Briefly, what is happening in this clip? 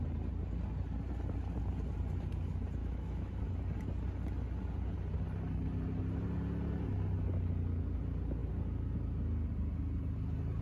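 ATV engine running under way, loud and continuous, its pitch rising and falling a few times with the throttle.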